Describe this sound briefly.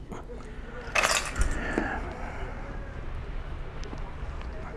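Plastic building bricks and plates being dropped into a stainless steel bowl and handled among bagged parts.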